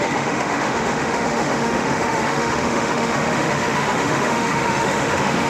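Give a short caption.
Heavy truck diesel engine running steadily.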